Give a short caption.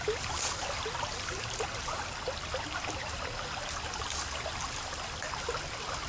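Creek water trickling steadily.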